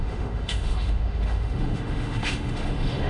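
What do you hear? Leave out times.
Open-air market ambience.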